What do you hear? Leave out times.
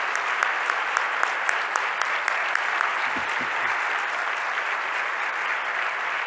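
Audience applauding steadily.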